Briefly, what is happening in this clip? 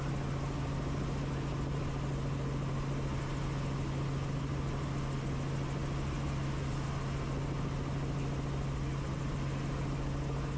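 Light helicopter in steady flight, heard from inside the cabin: a loud, unchanging drone of engine and rotors with a strong low hum.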